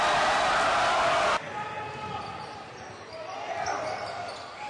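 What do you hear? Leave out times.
Crowd cheering loudly in an indoor gym.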